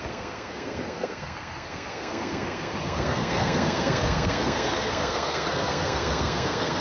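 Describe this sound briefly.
Mountain stream rushing over boulders.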